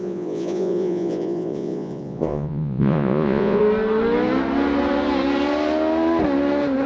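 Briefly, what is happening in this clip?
Hill-climb race car engines at full throttle, one car after another: the pitch climbs and drops again and again with each gear change and lift for the corners.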